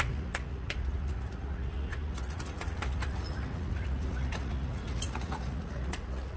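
Scattered sharp clicks and taps from glasses and utensils being handled at a drinks counter, over a steady low background rumble.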